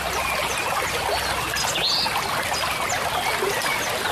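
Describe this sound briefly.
Steady trickling of running water, like a small stream, with occasional short chirping calls and a few brief rapid trills over it.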